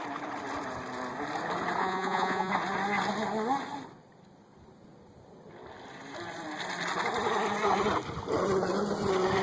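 Mini Thunder radio-controlled boat's small motor running at speed, its pitch rising and falling as it is throttled through turns, with the hiss and splash of its wake. The motor sound cuts out about three and a half seconds in and builds back up a couple of seconds later.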